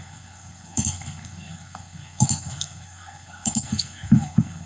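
Computer mouse clicks: three quick double clicks about a second and a half apart, then a couple of fainter clicks near the end.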